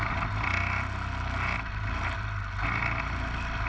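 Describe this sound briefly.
Waller-built LO206 single-cylinder four-stroke kart engine running steadily close to the fairing-mounted camera, with no revving.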